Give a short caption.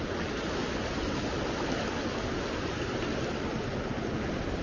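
Steady rush of the Gallatin River's fast current flowing around the wading angler.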